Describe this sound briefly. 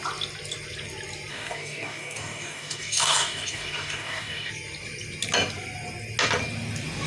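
Sharbat poured from a glass jug into two glass tumblers: a faint trickle of liquid, broken by a few sharp knocks.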